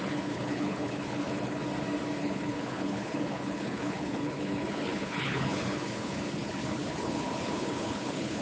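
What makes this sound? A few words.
machinery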